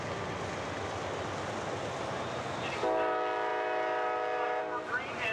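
Steady noisy rush of a passing train, then a long blast of its multi-tone air horn, a loud chord of several held notes starting about two and a half seconds in and cutting off about two seconds later.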